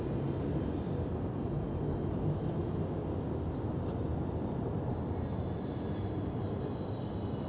Johannisplatz 18 - Leipzig, Germany - the burial site of Sebastian Bach in the COVID-19 Pandemic
Recorded (with a Tascam DR-100 mkIII) inside the circle that marks the burial site of Sebastian Bach.
I made very small edits mainly to erase wind.
This is usually one of the busiest streets in Leipzig and it's now running on minimal levels but still... Because of the COVID-19 pandemic i was expecting it to be really quiet...
Listen to it, understand your center, stay calm.